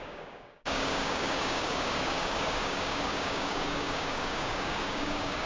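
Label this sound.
jet engine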